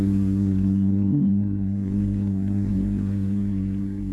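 Honda CBR600RR's inline-four engine running steadily as the bike rolls along, its note holding at one pitch.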